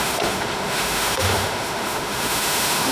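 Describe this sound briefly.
A one-touch pop-up tent being raised on wooden decking: its fabric rustling and its base poles being spread, with three sharp knocks on the deck.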